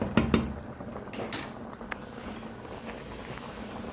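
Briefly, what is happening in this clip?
A pot of fish soup boiling steadily.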